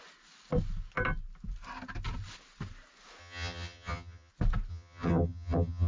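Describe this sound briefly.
Irregular wooden knocks, thuds and scraping, a dozen or so separate noises with short pauses between them.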